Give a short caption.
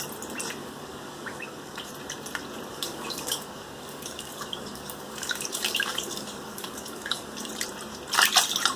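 Ducklings paddling and dabbling in a shallow plastic tub of water.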